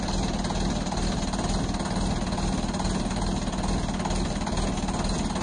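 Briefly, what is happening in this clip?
Mahindra 575 DI tractor's four-cylinder diesel engine idling steadily.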